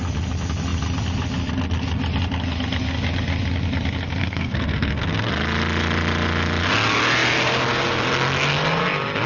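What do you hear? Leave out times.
Drag cars' V8 engines at full volume.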